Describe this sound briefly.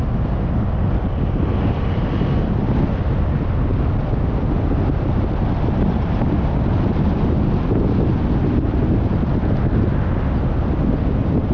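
Steady low rumble of wind and road noise in a moving car, with wind blowing across the microphone.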